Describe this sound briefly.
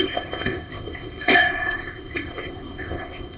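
Metal fork clinking against a ceramic plate while noodles are twirled and scooped, with three sharp ringing clinks.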